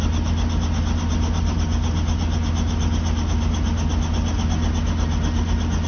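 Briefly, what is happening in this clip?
Steady, loud low engine drone heard from inside a vehicle's cabin, with no change in pitch or level.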